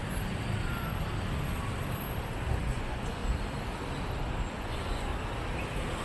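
Steady road traffic noise from passing cars and other vehicles, mostly a low rumble.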